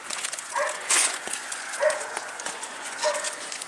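A dog barking, three short barks about a second apart. About a second in there is a brief crackle of masking tape being pulled off.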